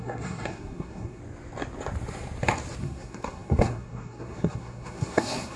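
A golden retriever chewing and tearing a cardboard frozen-pizza box: irregular crunches and ripping snaps of cardboard, the sharpest ones coming in the second half.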